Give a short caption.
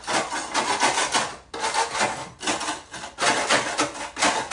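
Hand sanding a wooden board with a sanding block: rapid back-and-forth rubbing strokes in a few runs broken by short pauses.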